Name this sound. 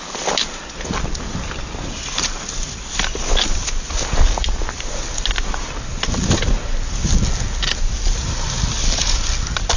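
footsteps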